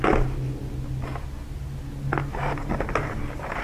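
Scissors cutting a crinkly plastic toy package: a handful of short separate snips and crinkles, the strongest just after the start, over a faint steady low hum.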